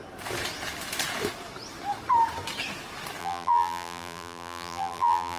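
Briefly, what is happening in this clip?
Forest birds calling.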